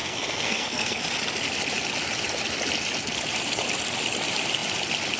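Steady rush of flowing floodwater, still running strongly after heavy rain.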